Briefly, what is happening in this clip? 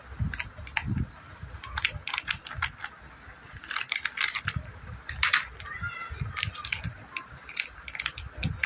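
Plastic chocolate-egg packaging being handled and opened: irregular crackles and sharp clicks of the thin plastic shell and toy capsule, with dull knocks against the table.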